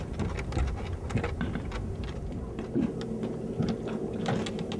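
Irregular light clicking and ticking from a spinning reel being handled and cranked. A steady low hum comes in about three seconds in.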